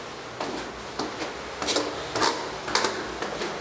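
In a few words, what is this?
footsteps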